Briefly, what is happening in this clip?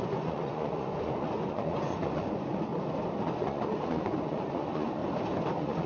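Narrow-gauge slate wagons of a gravity train freewheeling downhill, their wheels running on the rails with a steady rumble and clatter.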